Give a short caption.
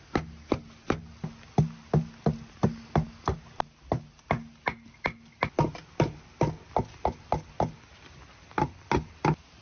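Knife chopping on a wooden cutting board.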